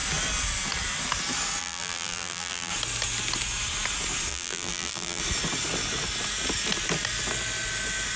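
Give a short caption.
Small electric motor and gears of an RC crawler truck whirring as it drives over mud and wet ground, with scattered sharp clicks and crackles.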